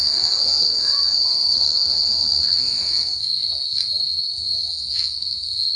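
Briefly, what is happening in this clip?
Field crickets (dế mèn) singing a continuous, steady high-pitched trill.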